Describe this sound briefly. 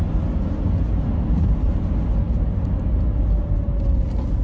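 Car being driven, heard from inside the cabin: a steady low rumble of engine and road noise.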